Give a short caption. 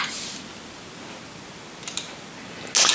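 Clicks from a computer keyboard and mouse.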